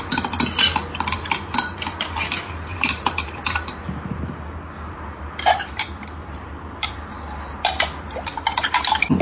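A thin stirrer clinking rapidly against the inside of a small glass beaker, stirring licorice and bearberry powder into warm distilled water to dissolve them. The clinking stops for about two seconds near the middle, comes back as a couple of single taps, then turns rapid again near the end.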